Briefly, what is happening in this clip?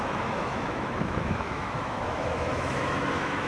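Jet engines of an Airbus A321neo, two Pratt & Whitney PW1100G geared turbofans, at takeoff thrust during the takeoff roll and liftoff. A steady rushing rumble with a few faint steady tones in it, growing gradually louder.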